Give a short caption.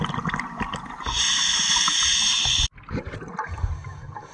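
Scuba diver breathing through a regulator underwater: bubbly exhalations alternate with a hissing inhale, cycling several times.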